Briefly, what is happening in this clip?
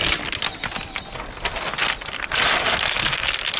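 Electric motor and gear drive of a 1/8-scale RC crawler whining as its tyres grind over loose beach pebbles, broken by several short gaps.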